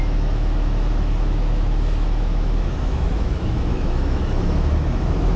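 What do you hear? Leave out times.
Inside a 2015 Gillig Advantage transit bus under way: a steady low drone from the engine and drivetrain.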